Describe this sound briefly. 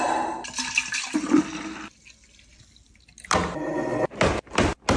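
A run of kitchen restocking sounds: liquid poured into a plastic juice bottle, small hard round pieces poured from a bag into a clear plastic canister with a dense rattle, and sharp clicks from plastic container lids.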